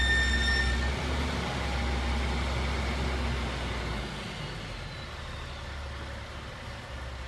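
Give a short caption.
Roll-off truck's diesel engine running at raised revs to drive the hydraulic hoist while a 20-yard roll-off dumpster is lowered off the truck and set down.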